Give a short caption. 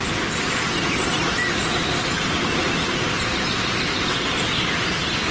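Natural outdoor ambience.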